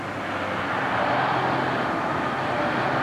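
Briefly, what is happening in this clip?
Porsche 911's air-cooled flat-six revving up and down on an autocross run, its pitch climbing and falling again and again with throttle and gear changes, with tyres squealing through the corners.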